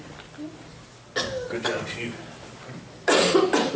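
A person coughing: a quick run of about three loud coughs near the end, after a brief stretch of indistinct talk.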